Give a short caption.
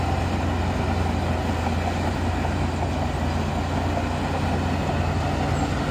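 Shantui DH17 crawler bulldozer's diesel engine running steadily while it works.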